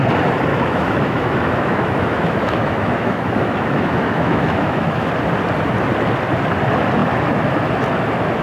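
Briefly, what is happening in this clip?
Rocky creek running fast after heavy rain.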